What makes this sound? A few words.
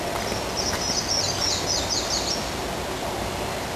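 bird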